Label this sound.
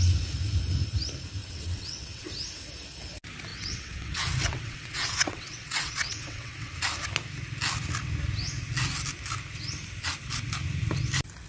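outdoor ambience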